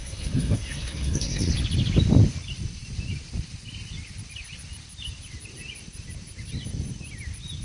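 Outdoor ambience: small birds chirping now and then, an insect calling in a steady high-pitched pulse, and a low rumbling noise that swells to its loudest about two seconds in.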